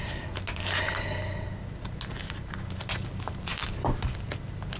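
Pages of a paper sticker book being turned and handled: scattered faint crisp clicks and rustles of sticker sheets.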